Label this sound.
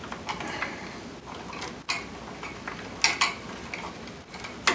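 electrical wire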